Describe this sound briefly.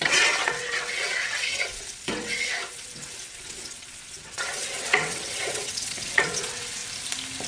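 Chopped onion sizzling in oil in a nonstick frying pan while a wooden spoon stirs it, with irregular scrapes and knocks of the spoon against the pan.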